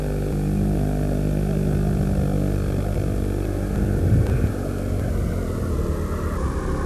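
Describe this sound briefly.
Engine of a moving car droning steadily, with road and tyre rumble underneath.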